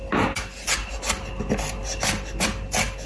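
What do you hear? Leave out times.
Kitchen knife chopping on a cutting board, mincing onion and garlic by hand.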